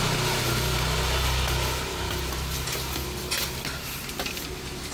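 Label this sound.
motor vehicle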